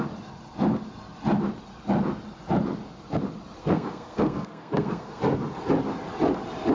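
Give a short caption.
Steam locomotive's exhaust chuffing as it works a train past, pouring out black smoke.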